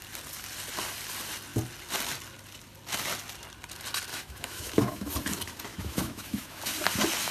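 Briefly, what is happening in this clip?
Plastic bubble wrap crinkling and rustling in irregular stretches as a wrapped bundle is handled and pulled out of a cardboard box.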